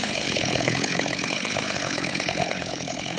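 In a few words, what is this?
chainsaw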